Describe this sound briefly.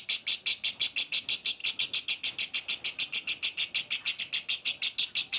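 Fischer's lovebird giving ngekek, its long rapid chattering trill of evenly spaced high notes run together without pause.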